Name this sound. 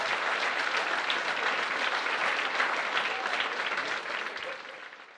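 applause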